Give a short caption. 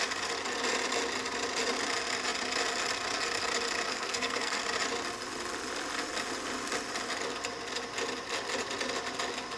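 Drill press running steadily while a 3/8-inch Forstner bit cuts epoxy potting out of a BMW motorcycle tire-pressure sensor pushed up against it by hand.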